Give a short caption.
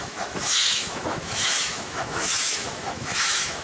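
WP-class steam locomotive WP 7200 working, its exhaust chuffing in an even rhythm.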